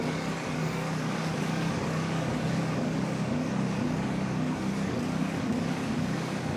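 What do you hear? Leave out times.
Engine of a motorised hazelnut harvesting machine running steadily.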